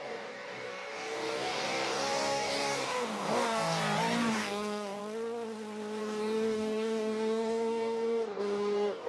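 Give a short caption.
Rally car engines at high revs on a gravel stage: the pitch climbs and falls with gear changes and lifts as the first car passes.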